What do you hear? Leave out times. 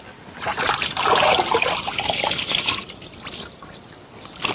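Water splashing and sloshing in a large aluminium basin as cut chicken pieces are washed and squeezed by hand, in irregular bursts with short lulls between.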